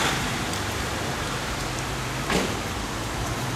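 Steady low rumble of city street traffic, with one short sharp sound a little past halfway.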